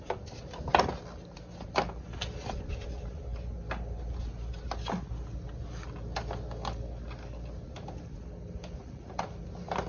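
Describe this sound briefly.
Irregular plastic clicks and knocks as a new grille is worked into a removed car front bumper cover, its tabs pressed into place. A steady low rumble runs underneath.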